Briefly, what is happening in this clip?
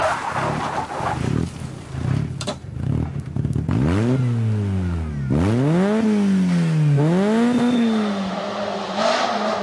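Rally car engines at full throttle on a special stage: revs held high.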